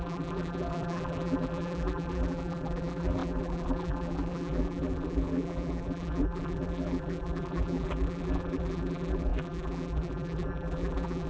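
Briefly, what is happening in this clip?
A single-cylinder KTM RC 390 engine accelerates on the highway, its pitch climbing.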